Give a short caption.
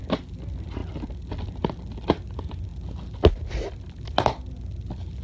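Plastic DVD case and disc being handled close to the microphone: scattered clicks and taps.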